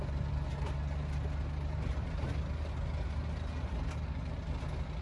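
A vehicle engine idling steadily, with a deep, even drone.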